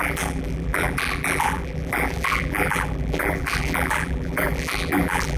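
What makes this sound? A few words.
table tennis ball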